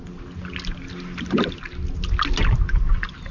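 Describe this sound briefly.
Canoe paddle strokes: the blade dipping and water dripping and splashing, with a few knocks on the hull.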